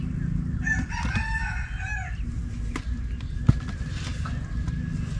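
A rooster crows once, about a second in, the call lasting about a second and a half. Two short knocks follow, about three and four seconds in, over a steady low rumble.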